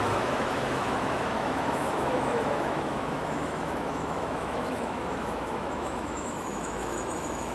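City street traffic noise: the wash of a passing vehicle slowly fading away.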